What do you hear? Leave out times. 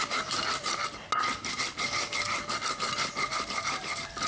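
Spice paste of chilies, shallots, garlic, turmeric and ginger being ground on a stone grinder: a continuous run of quick rubbing, grinding strokes of stone on stone.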